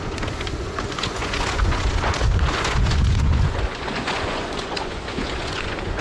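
Greenhouse plastic sheeting crackling and rustling as it is handled and spread out, with wind rumbling on the microphone for a couple of seconds around the middle.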